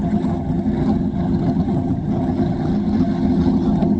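Steady rush of wind on the microphone mixed with rolling road noise, recorded while moving at speed down a paved mountain road.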